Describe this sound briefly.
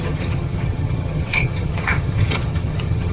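Scissors snipping the corners of a black thermoplastic splint cuff: a few faint, sharp clicks.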